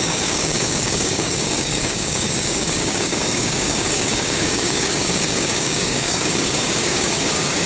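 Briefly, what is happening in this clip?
Band sawmill running, its blade sawing lengthwise through a teak log with a steady mechanical noise.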